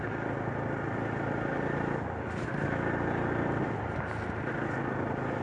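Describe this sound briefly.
Yezdi Roadster's single-cylinder engine pulling away from near standstill and revving up through the gears.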